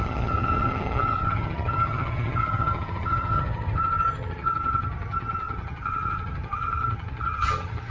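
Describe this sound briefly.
Peterbilt 320 natural-gas front-loader garbage truck with its engine running.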